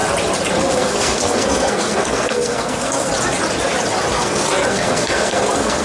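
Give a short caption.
Steady restaurant din: many voices talking at once at other tables, with a few faint clinks of knife and fork on a plate.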